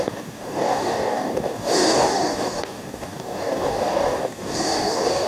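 A man breathing audibly through his nose, two slow breaths in and out, with a single sharp click about two and a half seconds in.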